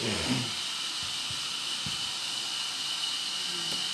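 Steady background hiss with a thin high tone held through it. A short voice-like sound comes just after the start, followed by a few soft low knocks.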